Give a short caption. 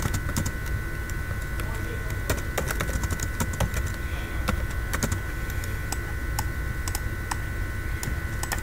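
Computer keyboard typing: faint, irregular keystrokes, with a steady faint electrical whine and hum underneath.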